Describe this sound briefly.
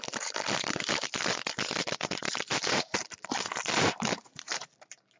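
Plastic card-pack wrapper from a 2012 Elite Football box being torn open and crinkled.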